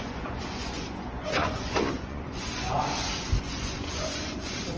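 Hand-held scraper rubbing along the fluted grinding roll of a Bühler MDDP roller mill, in repeated scraping strokes that loosen caked residue from the flutes.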